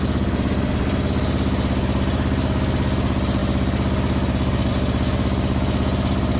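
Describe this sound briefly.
Pasquali 425 compact tractor's two-cylinder engine running steadily, with no change in speed.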